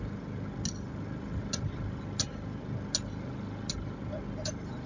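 Six sharp, high clicks, evenly spaced about three-quarters of a second apart.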